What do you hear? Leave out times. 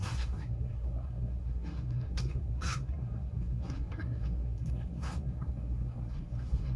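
Close-miked chewing and biting of juicy watermelon: wet, irregular crunches and mouth clicks over a steady low hum.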